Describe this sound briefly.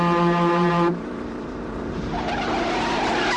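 Car and semi-trailer truck running at speed, with engine and tyre noise.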